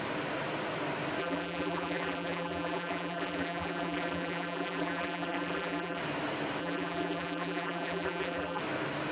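Steady background hum and hiss with a faint low drone, even throughout.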